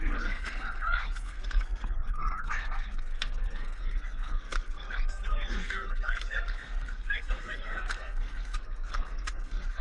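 Indistinct voices of several people in a mud pit, with scattered short calls and shouts over a steady low rumble and occasional sharp clicks of handling noise.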